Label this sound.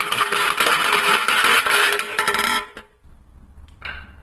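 marbles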